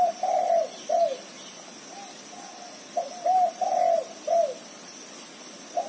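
A dove cooing: short phrases of three or four arched coos, repeated about every three seconds.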